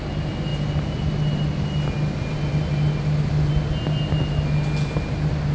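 A steady low mechanical hum, with a few faint, thin high tones that come and go briefly above it.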